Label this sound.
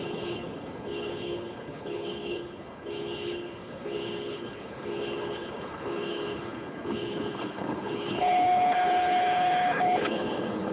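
crossing bell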